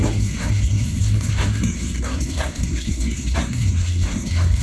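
A 1925 Westclox Pocket Ben dollar pocket watch ticking faintly, its pin-lever movement giving an even run of small clicks over a low background hum.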